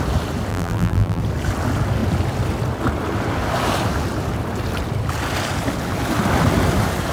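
Sea waves surging in and breaking into foam, in swells about every two seconds, with wind rumbling on the microphone.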